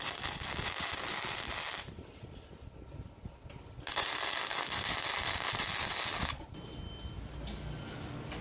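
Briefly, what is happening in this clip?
Flux-core MIG welding arc from a Harbor Freight Titanium MIG 140, crackling and spattering in on-off runs as steel pieces are tack-welded.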